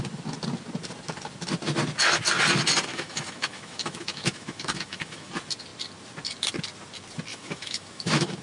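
Plastic Lego bricks clicking and rattling as hands sort them and work them apart. There is a busier stretch of rattling about two to three seconds in, and scattered single clicks through the rest.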